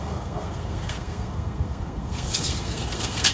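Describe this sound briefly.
Engine-oil dipstick being wiped with a cloth rag and slid in and out of its metal tube while checking the oil level after a fresh fill.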